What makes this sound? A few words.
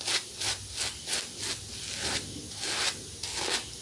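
shaving brush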